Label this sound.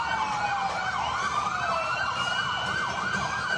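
siren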